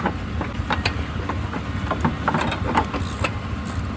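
Hands handling the hard plastic air box cover in a 2000 Ford F-150's engine bay: scattered clicks, knocks and short scrapes over a steady low background hum.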